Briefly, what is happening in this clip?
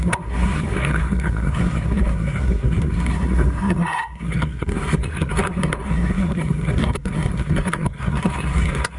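Mountain bike ridden fast down a rough, stony track, picked up by a camera on the bike: a steady low rumble with frequent small knocks and rattles.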